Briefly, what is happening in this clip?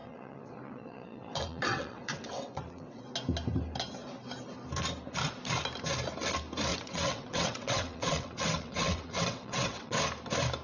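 A raw carrot being grated on a metal box grater.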